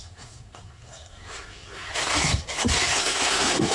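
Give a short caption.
A few faint clicks.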